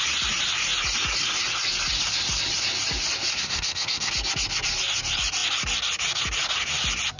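Medium-grit sandpaper rubbed by hand over the boards of a wooden tabletop in quick back-and-forth strokes, stopping abruptly near the end.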